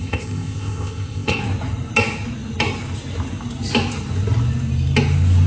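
Wooden spoon stirring meat and mushrooms in a stainless steel pot, knocking against the pot a little under twice a second, over a light sizzle of frying.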